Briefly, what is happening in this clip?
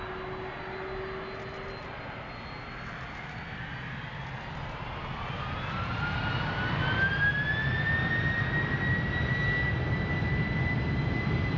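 Boeing 767-300F freighter's twin GE CF6-80C2 turbofans spooling up to takeoff thrust for the takeoff roll.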